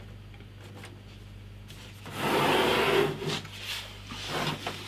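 A Z7 Neo computer case being slid and turned on a desktop: a loud rubbing slide of about a second, starting a little past two seconds in, followed by a few lighter knocks and shuffles of handling.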